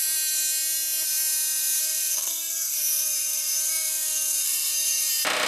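Air chisel hammering through the thin sheet steel of a 1965 Mustang's rusted frame rail, a steady buzz that breaks briefly about two seconds in and turns louder and harsher near the end.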